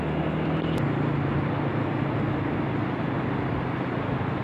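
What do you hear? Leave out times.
Steady rush of a fast-flowing river running over rapids.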